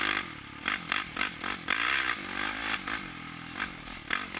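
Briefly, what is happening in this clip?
Sport ATV engine revving up and dropping back again and again as the throttle is worked through the trail's turns, with many sharp knocks and rattles from the rough ground.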